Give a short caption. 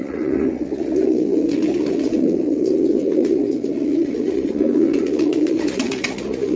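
Many domestic fancy pigeons cooing at once, a steady, unbroken chorus of low coos.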